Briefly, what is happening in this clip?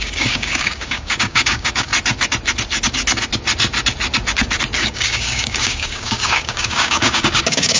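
Hickory hammer handle being hand-sanded with 400-grit sandpaper: an irregular scratchy rubbing.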